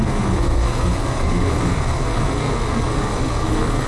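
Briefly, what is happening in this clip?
Nissan GT-R's twin-turbo V6 idling, heard inside the cabin as a loud, steady rumble and hiss.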